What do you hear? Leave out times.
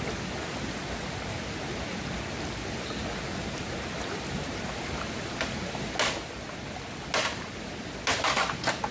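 Steady hiss of flowing stream water.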